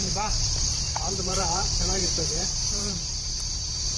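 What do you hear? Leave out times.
Steady high-pitched drone of insects.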